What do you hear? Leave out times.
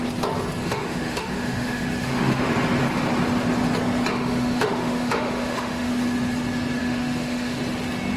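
ZHJ welding H-beam fabrication machine running, submerged-arc welding the flange-to-web seam: a steady low hum with a faint high whine, over a noisy background, with scattered sharp ticks and clicks.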